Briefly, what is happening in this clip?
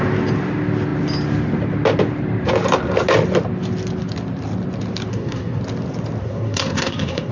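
Scattered sharp metal clinks and taps from sheet-metal parts and tools being handled around the engine's exhaust shield.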